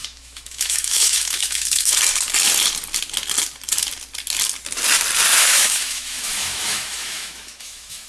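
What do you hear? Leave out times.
Foil trading-card pack wrappers being torn open and crinkled.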